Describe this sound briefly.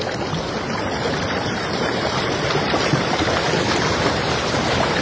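Underwater rushing of moving water, picked up by a camera held below the surface: a steady hiss that slowly grows louder.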